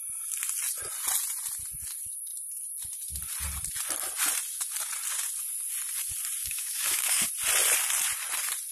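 Dry leaves and twigs crackling and rustling as someone moves through forest undergrowth. The crackles come in irregular clusters that grow busier from about three seconds in.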